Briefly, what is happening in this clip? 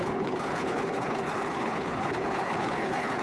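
Many distant fireworks and firecrackers going off at once in a continuous crackling din.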